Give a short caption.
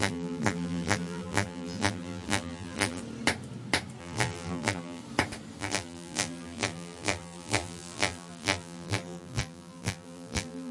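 Hand hammer forging a red-hot steel rod on an anvil.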